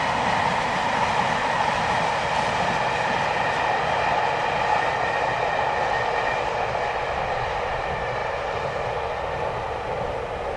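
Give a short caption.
EH500 electric locomotive passing at the head of a long freight train of Taki 1000 tank wagons.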